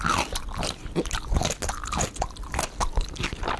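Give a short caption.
A person chewing big mouthfuls of marble cake close to the microphone, with many quick mouth clicks and crunches.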